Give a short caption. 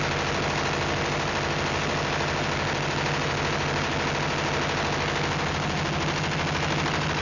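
Diesel engine of a concrete mixer-pump running steadily under load with a hard, rapid clatter while it drives the hydraulic rams that lift the machine's folding loading hopper.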